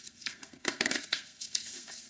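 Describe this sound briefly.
Pages of a large hardcover picture book being handled and turned.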